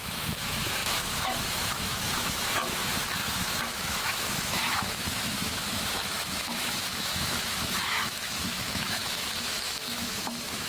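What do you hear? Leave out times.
Pork belly, bean sprouts and gochujang seasoning sizzling steadily on a hot cast-iron cauldron-lid griddle, while a wooden spatula stirs and scrapes the food across the iron.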